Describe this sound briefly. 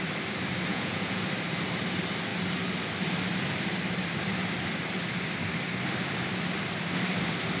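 Steady industrial machinery noise: a constant rushing sound with a low hum underneath that wavers slightly in level.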